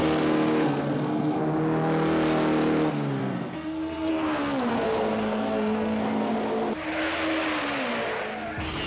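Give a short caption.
Racing car engine revving, its pitch climbing and dropping again and again as if through gear changes, with stretches of tyre squeal.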